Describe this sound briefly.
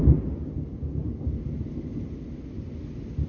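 Thunder.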